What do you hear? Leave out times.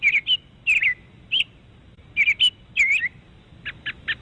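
Small birds chirping: short, warbling whistled calls in quick clusters.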